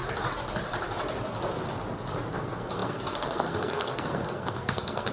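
Station platform ambience: many footsteps clicking on the hard platform floor, growing denser about three seconds in.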